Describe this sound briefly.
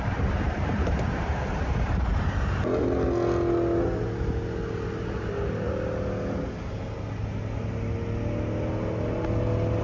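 Wind and road noise from a car at highway speed, with a black Dodge Challenger's engine running alongside.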